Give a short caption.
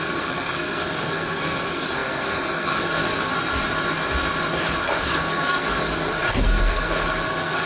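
A steady machine hum with several held tones. A few short knocks sound through it.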